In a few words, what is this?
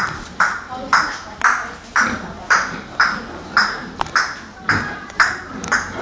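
scraping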